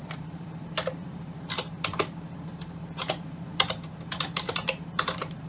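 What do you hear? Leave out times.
Keystrokes on a computer keyboard typing a command.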